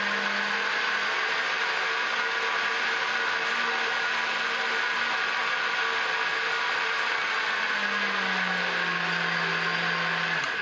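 Cleanblend 3-horsepower heavy-duty blender running loud and steady, blending a thick fruit smoothie. Near the end it is switched off and the motor winds down quickly.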